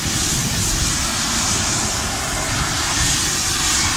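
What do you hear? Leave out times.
A few light knocks and scrapes.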